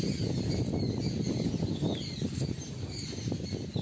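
Wind buffeting the phone's microphone in an uneven, gusty rumble, with small birds chirping faintly in the background.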